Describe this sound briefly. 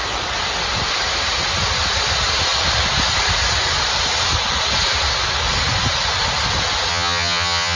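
Steady, loud hiss of gas venting at the Starbase orbital launch mount, with gusty wind rumbling on the microphone underneath.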